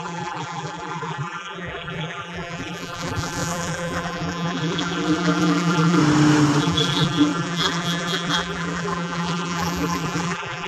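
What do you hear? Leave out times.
Road traffic passing close by.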